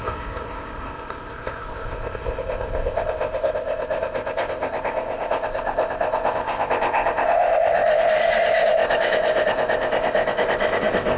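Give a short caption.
Steam railway sounds: coaches rumbling on the rails.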